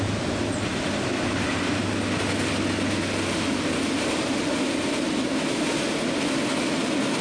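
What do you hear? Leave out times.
Freight train of container wagons rolling past, a loud steady rumble of wheels on rails.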